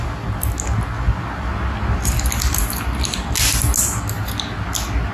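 Hands handling plastic packaging, a thin plastic film strip and a small plastic tub of cotton swabs: a sharp click right at the start, another a little past halfway, and a few faint ticks and crinkles between.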